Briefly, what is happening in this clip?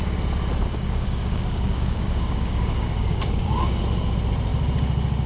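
Harley-Davidson Ultra Limited's V-twin engine running under way, its pitch rising and falling with the throttle through a run of turns.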